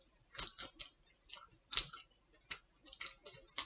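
A person chewing pizza with her mouth closed: irregular soft clicks, about three a second.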